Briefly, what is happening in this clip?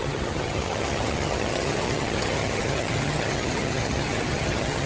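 Fast mountain river rushing over rocks: a steady wash of white-water noise.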